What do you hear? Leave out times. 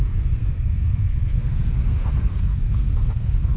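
Wind buffeting the camera's microphone: a loud, steady, low rumble of rushing air from a hang glider's flight through the air.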